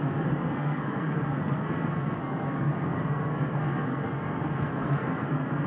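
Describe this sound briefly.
Car driving at a steady cruising speed, heard from inside the cabin: an even drone of engine and tyres on the road, with a low hum.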